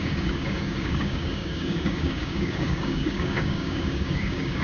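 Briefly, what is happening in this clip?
A steady low mechanical hum, with a few faint clicks scattered through it.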